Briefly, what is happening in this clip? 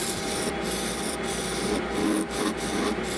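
Lathe spinning a cast-resin blank while a hand-held turning tool cuts it, peeling off long ribbons of resin shavings: a steady scraping hiss over the running lathe.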